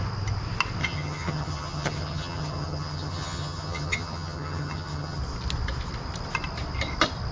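Spoons clinking lightly against cups and bowls during a meal, a dozen or so scattered small clicks, over a steady high insect drone and a low rumble.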